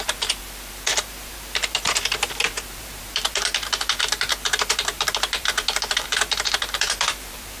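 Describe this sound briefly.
Typing on a computer keyboard: quick runs of keystrokes separated by short pauses.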